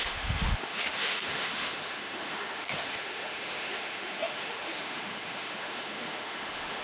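River current flowing steadily, with a few low bumps and clicks in the first second or so and one sharp click about three seconds in.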